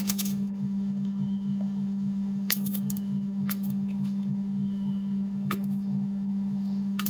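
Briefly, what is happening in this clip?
A hen's beak tapping and clicking on a plastic bowl as it pecks up dried larvae, over a steady low hum.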